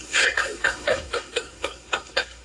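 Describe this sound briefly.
A man laughing quietly.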